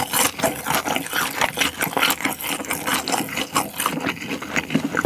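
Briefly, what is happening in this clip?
Close-up eating sounds of fried noodles.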